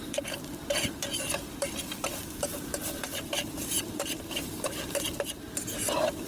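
A metal fork stirring chopped garlic and rosemary in a metal camping frying pan, scraping and clicking against the pan about three times a second over a steady low background noise.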